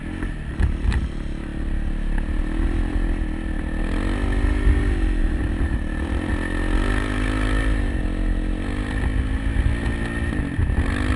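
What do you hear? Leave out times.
Kawasaki KLX450 dirt bike's single-cylinder four-stroke engine running under load on sand, its revs rising and falling repeatedly as the throttle is worked.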